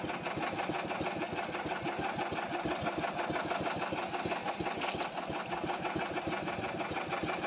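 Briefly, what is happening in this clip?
Small boat engine running steadily at an even, fast beat.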